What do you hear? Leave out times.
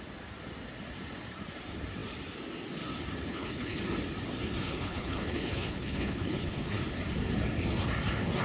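Cessna Citation 525 business jet's twin turbofan engines at takeoff: a steady high whine that slides slightly lower in pitch over a broad rumble.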